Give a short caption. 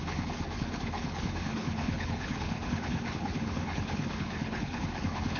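Diesel engines running under load: a Hyundai mini excavator working its boom and bucket, digging and dumping soil, together with the chugging single-cylinder diesel of a three-wheeled farm truck.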